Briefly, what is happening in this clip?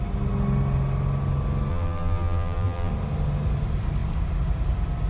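1966 Porsche 911's air-cooled 2.0-litre flat-six engine heard from inside the cabin, pulling hard and rising in pitch through the gears.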